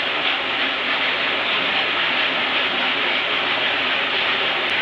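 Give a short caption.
Warping mill running steadily, its belt-driven drum turning as many wool yarn ends are wound on from the creel: a loud, even mechanical noise with no distinct beat.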